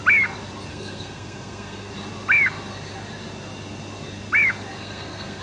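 Woodpecker calling: three short, sharp calls about two seconds apart, over a steady low hum and hiss.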